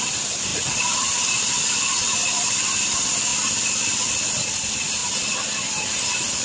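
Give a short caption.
Band sawmill blade cutting lengthwise through a log to make boards: a steady high-pitched whine over a constant hiss of sawing.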